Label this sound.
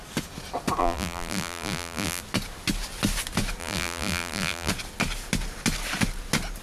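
hoe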